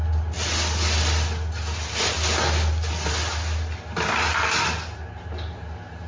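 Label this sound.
water splashing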